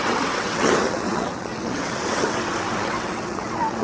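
Small waves lapping in shallow lake water, with wind on the camcorder microphone; a brief louder rush about a second in.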